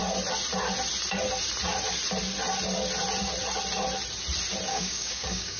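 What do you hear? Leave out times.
Egg-coated shrimp sizzling in a frying pan while a wooden spatula stirs and scrapes them around.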